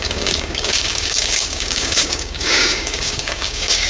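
Thin plastic bag crinkling and rustling in irregular crackles as hands pull and twist it, working to open a wrapped egg-drop package.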